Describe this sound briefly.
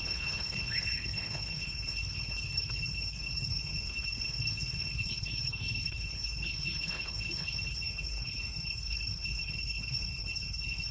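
Steady high-pitched insect drone held on one unchanging note, over a low outdoor rumble.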